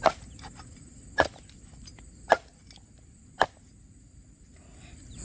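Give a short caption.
Cleaver chopping a skinned snake into pieces on a wooden chopping board.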